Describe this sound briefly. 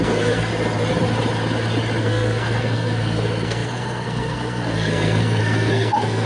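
Diesel engine of a small Komatsu D20P crawler bulldozer running steadily under load while pushing soil.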